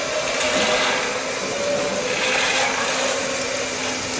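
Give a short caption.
Steady, loud whir of air blowers feeding hoses into a Formula One car, with a steady hum underneath and a few brief louder surges of rushing air.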